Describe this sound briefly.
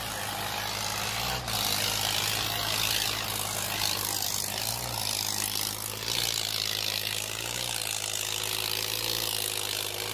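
Eicher 557 tractor's three-cylinder diesel engine running hard under heavy load, stuck in soft soil dragging a disc harrow with its front end lifting.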